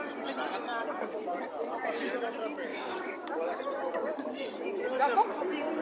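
Indistinct chatter of passing pedestrians talking, several voices overlapping.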